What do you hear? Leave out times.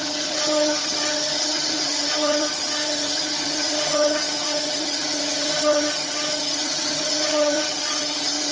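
CNC router spindle whining at a steady pitch while its bit carves a twisted rope moulding into a wooden board.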